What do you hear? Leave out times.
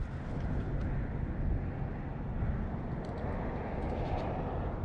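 Wind buffeting the microphone of a handlebar-mounted camera, with a car passing on the highway alongside.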